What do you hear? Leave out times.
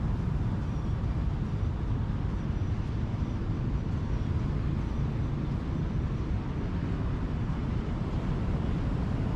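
Steady rushing noise of surf and wind on the beach.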